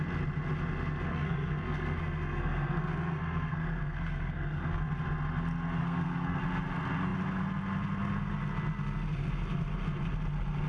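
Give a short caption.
Motorcycle engine running steadily at road speed, heard from the rider's own bike, its pitch shifting up and down a little a few times with the throttle, over steady wind and road noise.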